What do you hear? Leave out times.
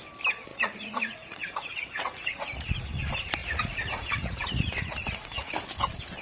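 Barnyard fowl chirping and clucking in a dense stream of short chirps.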